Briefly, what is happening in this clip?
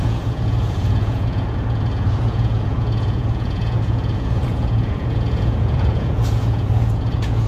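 A steady low hum throughout.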